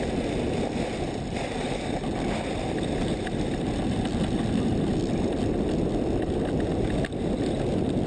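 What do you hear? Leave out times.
A steady rush of wind buffeting a helmet-mounted camera's microphone on a fast downhill ski-sled ride, mixed with the sled's skis running over snow.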